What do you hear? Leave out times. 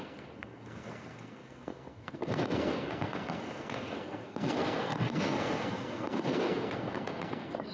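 Aerial fireworks going off.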